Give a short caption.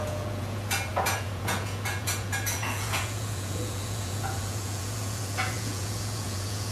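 Light clinks and knocks of utensils, a plate and a metal tray handled on a stainless-steel kitchen counter.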